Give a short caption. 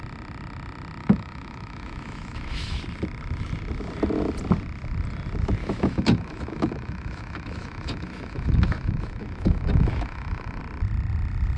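Scattered knocks and clunks of a fishing rod and gear bumping against a plastic sit-on-top fishing kayak as the angler shifts about on the deck, over a low rumble of wind on the microphone.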